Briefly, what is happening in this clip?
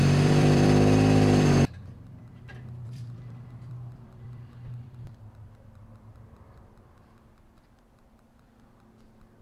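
Infiniti G35 coupe's V6 engine starting and running loud.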